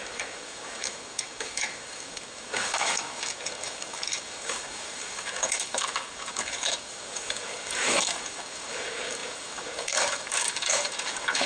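Steel timing chain of a Toyota VVT-i engine clinking and rattling in scattered light clicks as it is worked off the sprockets by hand, with two sharper clinks about nine and a half and ten and a half seconds in.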